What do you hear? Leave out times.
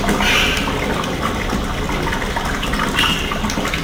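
Water running steadily from a newly installed wall-mounted kitchen tap with a flexible spout into a stainless steel sink, splashing in the basin and swirling down the drain. This is a test run of the new tap and sink drain.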